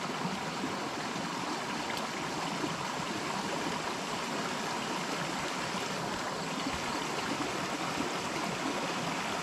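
Shallow stream rushing steadily over rocks and a muddy trail bed.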